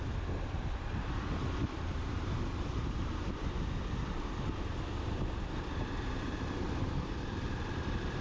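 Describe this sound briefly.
Motorcycle engine running steadily as the bike rides along, with wind rushing over the microphone.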